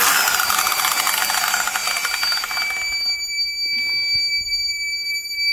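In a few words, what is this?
inverter alarm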